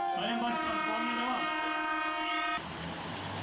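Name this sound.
horn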